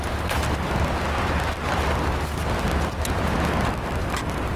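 Scattered sharp clicks and snaps of a hard plastic car grill being handled as its small retaining clips are pried loose, over a steady low rumble.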